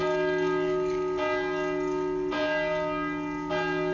Ciril-Metodov Trg, Ljubljana, Slowenien - bells of St. Nikolaja cathedral
bells of St.Nicholas cathedral at noon, in the narrow streets around the church
(Sony PCM D50, DPA4060)